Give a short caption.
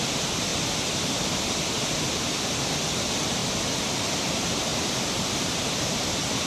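Large mountain waterfall and its boulder-strewn torrent in full flood: a steady, even rush of falling and churning water.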